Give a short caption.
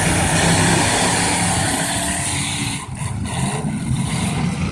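Several full-size demolition derby cars with engines revving hard, rising and falling, as they drive and ram in the mud, with a few sharp bangs of impacts.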